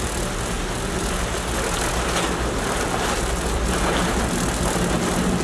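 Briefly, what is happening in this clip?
Inside a car's cabin while driving in heavy rain: a steady hum of engine and wet-road tyre noise, with rain striking the windshield.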